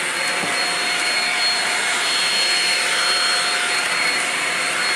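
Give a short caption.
Shark DuoClean stick vacuum running steadily while pushed over a tile floor: a continuous rush of air with a steady high motor whine.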